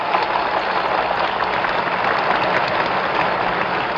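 A large crowd applauding steadily, a dense clatter of clapping in the pause of a speech, heard on an archival recording played from a vinyl record.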